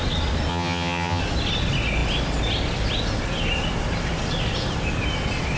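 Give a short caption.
A flock of birds in flight, giving many short, high calls that overlap throughout. Under them runs a steady low rumble with a faint hum.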